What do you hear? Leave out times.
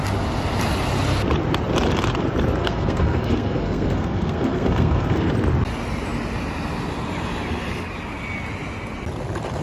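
Fukuoka subway train running, a loud steady rumble and rushing noise that swells and eases a few times.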